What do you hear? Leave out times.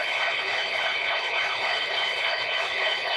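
Model freight train running past on the layout track: a steady, even hum of the locomotive and rolling cars, with a few fixed tones held throughout.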